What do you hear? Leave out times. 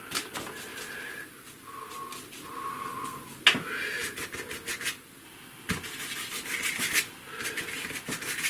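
Paintbrush scrubbing and dabbing acrylic paint onto gesso-primed paper: a quick, irregular run of soft scratchy strokes.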